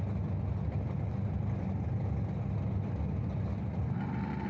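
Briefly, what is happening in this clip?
A drag-race sedan's engine running steadily at the starting line.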